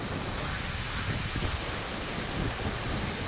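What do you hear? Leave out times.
Steady rush of a large waterfall, with wind buffeting the microphone in irregular low gusts.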